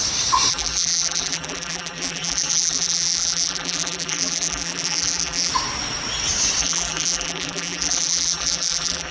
Shuishang Ln., Puli Township - In the bamboo forest edge
Birds singing, In the bamboo forest edge, Sound streams, Insects sounds
Zoom H2n MS+XY
Nantou County, Taiwan, 28 April 2016, ~09:00